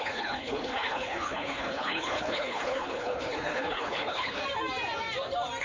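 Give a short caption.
A crowd of people shouting and arguing over one another in agitation, with several loud voices overlapping and no pause.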